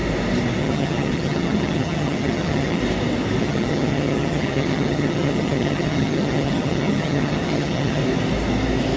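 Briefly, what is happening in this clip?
Train hauled by the Soviet-built M62 diesel locomotive M62-3536 running on the line: a steady, continuous rail rumble with a droning hum under it.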